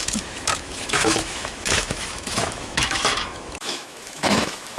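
Bow saw cutting through a dead branch in rhythmic rasping strokes, about one every half second. Near the end come a few sharper knocks of a different kind.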